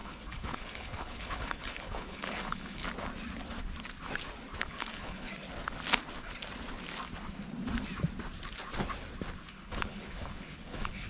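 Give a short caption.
Footsteps walking steadily along a dry grassy path, in an uneven run of soft steps.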